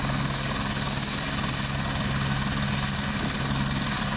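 Light helicopter running on the ground with its rotor turning: a loud, steady drone with a low hum and a thin high whine over it.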